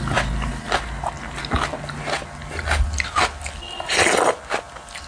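Close-miked eating by hand: wet clicks of fingers mixing rice with dal and of chewing, with a louder noisy burst about four seconds in as a handful goes into the mouth.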